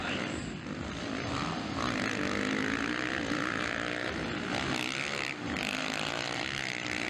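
Motocross dirt bike engines revving on the track, their pitch rising and falling as the riders work the throttle and shift.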